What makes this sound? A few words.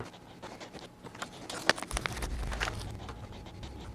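seed packet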